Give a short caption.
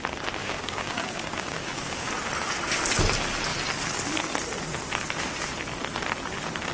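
Steady rain falling on wet city pavement and street, a continuous patter with many small drop ticks.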